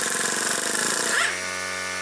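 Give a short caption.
Pneumatic impact wrench on power setting 3, working lug nuts loose.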